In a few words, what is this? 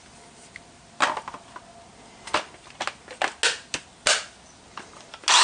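chainsaw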